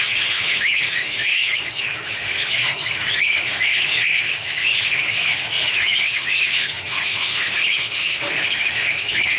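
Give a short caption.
A flock of budgerigars chattering and squawking without a break.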